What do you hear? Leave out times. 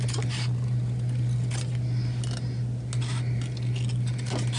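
Red-handled scissors snipping around a marked circle in a sheet of cellophane: a run of irregular short snips and small clicks, with a steady low hum underneath.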